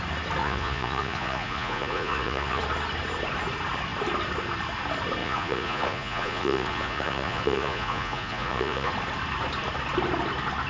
紙教堂體驗廚房, 桃米里Puli Township - Irrigation channels
Irrigation channels, Birds sound, Flow sound
Zoom H2n MS+XY
Nantou County, Puli Township, 水上巷, 7 June 2016, 15:41